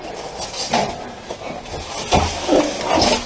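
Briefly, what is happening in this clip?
Scattered knocks and rubbing from handling an RV water heater and its wiring while fitting it into an opening in a trailer wall.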